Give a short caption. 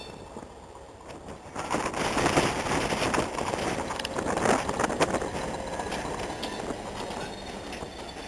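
Hastings diesel-electric multiple unit 1001 ('Thumper').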